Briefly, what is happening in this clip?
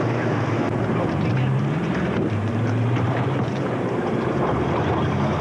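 A vehicle siren.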